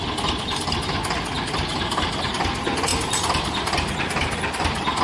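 An engine idling steadily with an even, rapid beat, with a single sharp tap about three seconds in.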